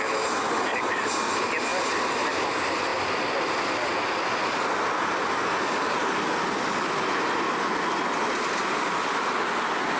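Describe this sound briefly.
Airbus A320 jet engines spooling up for a takeoff roll on a wet runway.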